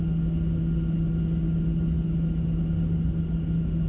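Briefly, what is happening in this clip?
Cabin noise of a Boeing 737 on the ground after landing: the jet engines' steady low hum over a low rumble, holding even throughout.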